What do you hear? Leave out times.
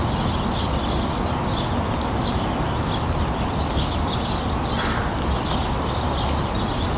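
Crows cawing over a steady low background rumble.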